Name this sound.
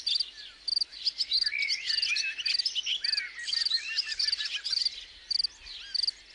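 crickets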